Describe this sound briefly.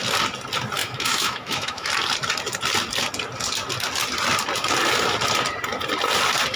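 Clear plastic clothing packaging rustling and crinkling in rapid, irregular crackles as the packet is handled and opened.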